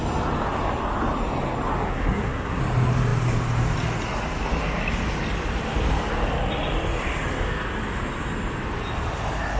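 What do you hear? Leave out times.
Road traffic: a steady low rumble of engines and tyres.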